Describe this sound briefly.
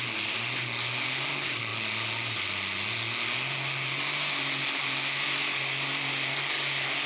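Pro stock diesel pulling truck at full load pulling the sled.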